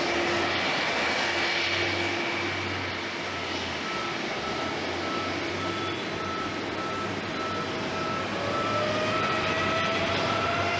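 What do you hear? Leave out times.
Jet airliner engines, a Boeing 787-8 taxiing for most of it, running with a steady whine over a rushing noise.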